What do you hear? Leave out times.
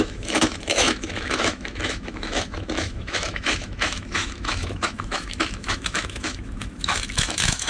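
Close-miked crunching and chewing of crisp panipuri shells filled with spicy pani.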